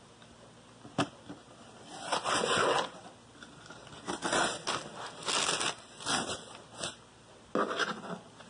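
Cardboard shipping box being opened by hand: flaps scraped and folded back and plastic air-pillow packing rustling, in a series of short bursts after a single sharp knock about a second in.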